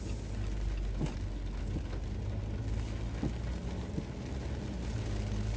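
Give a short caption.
Car driving on rain-soaked streets, heard from inside the cabin: a steady low rumble of engine and tyres on the wet road, with light ticks of raindrops on the windscreen.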